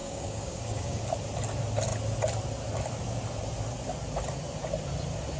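Golden retriever lapping water from a plastic bucket: a run of short, irregular wet laps and splashes from about one and a half seconds in, over a steady low background rumble.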